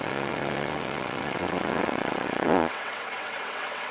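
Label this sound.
metal lathe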